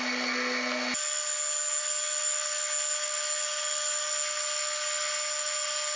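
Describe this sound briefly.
Metal lathe turning a hardwood handle blank with a carbide cutting tool.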